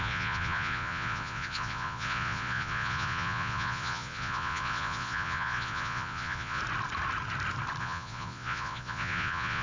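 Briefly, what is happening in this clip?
Gusting wind buffeting the microphone.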